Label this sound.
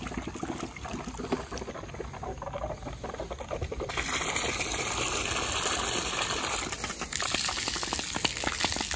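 hose water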